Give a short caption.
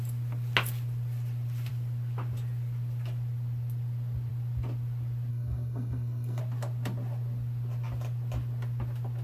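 Low, steady mains hum from a 1949 Admiral 24C15 vacuum-tube television warming up on a variac at about 100 volts.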